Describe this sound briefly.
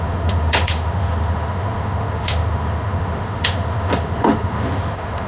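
Sharp clicks, several in quick pairs, of a golf cart's three-way ignition and lights switch being turned by hand through its positions, over a low steady hum.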